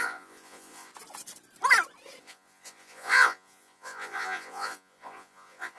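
A domestic animal calling: about four short calls that bend in pitch, the two in the middle the loudest.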